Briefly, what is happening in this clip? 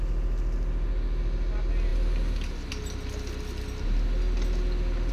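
Wheeled excavator's diesel engine running steadily at constant speed.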